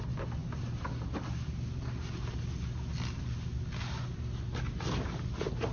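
Bed sheets rustling and shoes scuffing as a hospital bed is made, a few short rustles from about halfway on, over a steady low hum.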